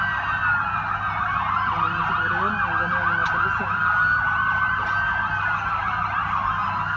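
Several emergency-vehicle sirens wailing at once, their overlapping tones slowly rising and falling in pitch, on the scene of an explosion.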